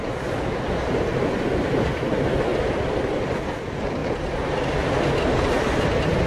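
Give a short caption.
Wind rushing over the microphone of a moving motorcycle, with steady engine and road noise underneath.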